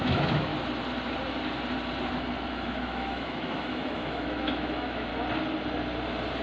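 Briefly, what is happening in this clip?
Hydraulic excavator's diesel engine running steadily while it works its arm to load a dump truck.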